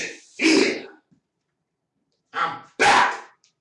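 A man imitating a dog's bark: two loud barks, a pause of about a second and a half, then two more.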